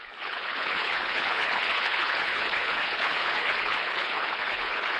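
Studio audience applauding, swelling up over the first half second and then holding steady.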